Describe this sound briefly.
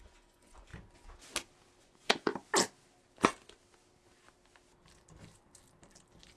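Kitchen food-preparation handling sounds: sharp clicks and knocks of bowls and utensils, with soft squishing and scraping as salted cucumber is squeezed and stirred into tuna with a spatula in an enamel bowl.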